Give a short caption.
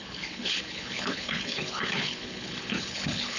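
A spatula stirring a thin chili sauce in a nonstick frying pan: irregular knocks and scrapes of the spatula against the pan, with the liquid swishing.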